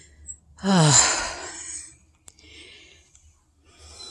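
A woman's breathy, weary sigh, an "oh" that falls in pitch, about a second in, followed by faint breathing. Near the end a bird starts calling with a thin high note.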